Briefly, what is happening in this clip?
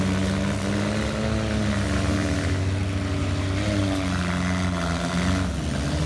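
Several demolition derby cars' engines revving and running at once, their pitches rising and falling over one another.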